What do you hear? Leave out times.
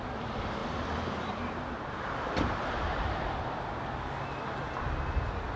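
Street traffic: a car driving past.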